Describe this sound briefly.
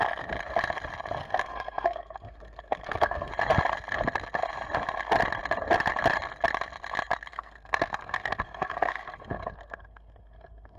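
Underwater sound of suction dredging.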